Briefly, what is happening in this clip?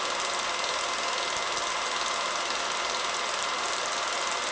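Home-movie film projector running steadily, its mechanism giving a constant whir.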